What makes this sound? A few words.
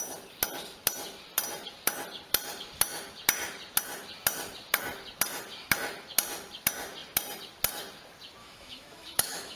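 hammer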